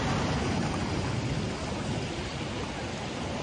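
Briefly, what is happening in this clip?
Sea waves washing in over a pebble beach and around rocks.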